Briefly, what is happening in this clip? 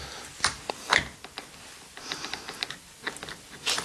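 Small metal gears of a planetary gearbox clicking and clinking as they are fitted back onto their shafts by hand.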